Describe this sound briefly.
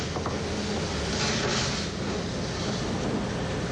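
Kobelco crawler crane's diesel engine running steadily under load as its winch hoists, swings and lowers a hammer grab for pile excavation, the engine note shifting a couple of times.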